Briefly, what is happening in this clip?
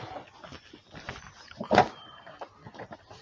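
Scattered dull knocks and thumps.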